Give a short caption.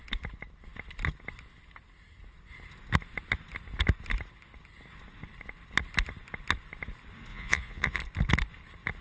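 Mountain bike jolting and rattling over a rough, stony dirt trail, picked up by the bike-borne action camera as a dense clatter of knocks.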